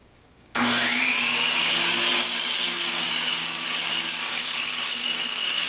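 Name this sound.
belt grinder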